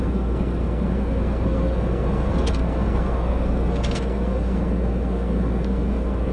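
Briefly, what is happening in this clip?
Steady low drone of a tractor-trailer truck's diesel engine and tyres, heard inside the cab while driving.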